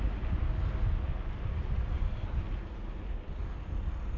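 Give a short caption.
Road traffic passing close by.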